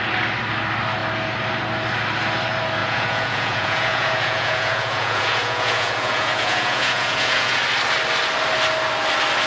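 Santa Fe diesel-electric freight locomotives passing close by, engines working under load on the eastbound climb of Cajon Pass: a steady deep engine drone. Wheel and rail clatter grows from about halfway as the units roll past.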